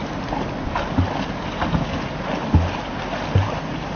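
Water and wind noise on the microphone by the water's edge, with a few short low thumps.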